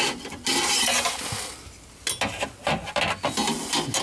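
Exhaust band clamp and steel exhaust pipe clinking and knocking as the clamp is handled and turned on the pipe: a run of short, irregular metallic clinks with a brief pause near the middle.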